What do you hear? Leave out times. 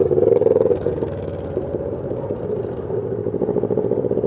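Cross traffic at a city intersection.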